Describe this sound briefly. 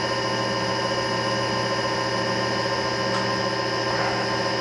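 Shigiya GU-30 universal cylindrical grinder running through an automatic plunge-grinding cycle, the wheel feeding steadily down into the part. It makes a steady machine whine made of several tones, with no change in level.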